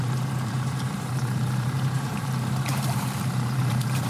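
Boat engine running steadily at trolling speed, with a hooked kokanee salmon splashing at the surface beside the landing net from about three seconds in.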